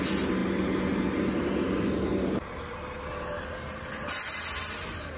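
Front-loader garbage truck's diesel engine running loud and steady at raised revs, cutting off abruptly about two and a half seconds in to a lower rumble as the truck rolls forward. A short hiss of the air brakes releasing about four and a half seconds in.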